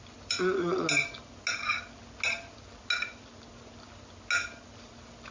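Metal fork clinking and scraping against a ceramic plate while twirling up spaghetti: about six short ringing clinks, the loudest near the end.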